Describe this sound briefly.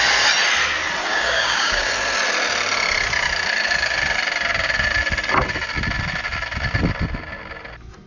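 Circular saw cutting across a stack of lumber rafters.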